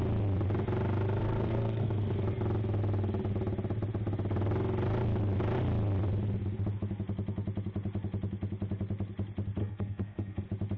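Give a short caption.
Yamaha R15 V3's 155 cc single-cylinder engine running through an aftermarket AR Austin slip-on exhaust. It idles.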